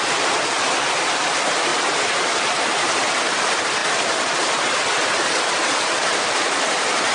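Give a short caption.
Small forest waterfall falling down a rock face and splashing into a shallow pool: a steady rush of water.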